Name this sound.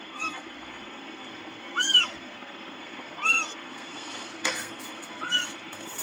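kitten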